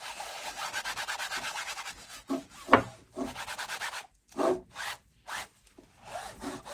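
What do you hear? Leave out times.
A soft cotton wad rubbed back and forth over silver leaf on a canvas board, burnishing the leaf down and sweeping off loose flakes. It is a steady dry swishing that stops briefly several times.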